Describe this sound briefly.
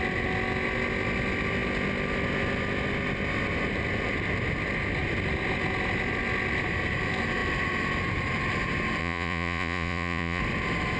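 2007 Ducati Monster S4RS's L-twin engine with a Termignoni exhaust, running under way.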